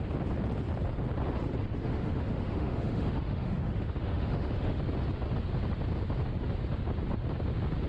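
Steady, loud rush of wind buffeting the microphone of a camera mounted on the hood of a moving car.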